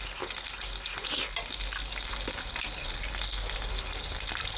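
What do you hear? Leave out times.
Chicken skewers sizzling as they grill.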